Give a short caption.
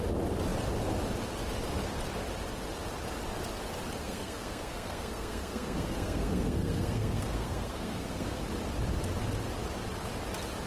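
Steady heavy rain falling, with two short low rumbles of thunder.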